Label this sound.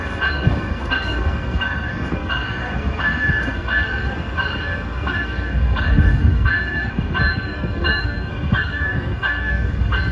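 crossing bell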